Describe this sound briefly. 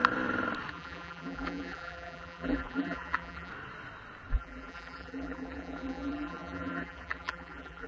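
Dirt bike engine revving up and falling back again and again, with a few sharp knocks.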